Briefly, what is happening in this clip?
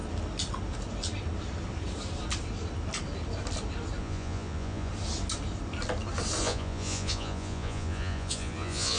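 Close-up mukbang eating sounds: irregular wet clicks, smacks and crunches of chewing mustard greens and pork.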